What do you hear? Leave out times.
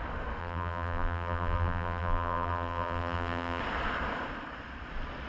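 Steady rush of whitewater river rapids, an even noise with a low rumble underneath.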